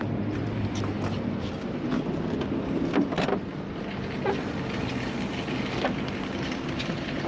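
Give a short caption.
Steady low background hum with a few sharp metallic clicks and knocks.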